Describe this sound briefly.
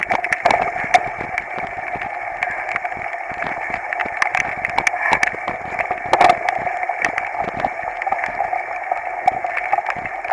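Mountain bike riding over a wet, rough dirt trail, heard through a handlebar-mounted camera: a steady muffled rush of wind and tyre noise with frequent knocks and rattles from the bumps.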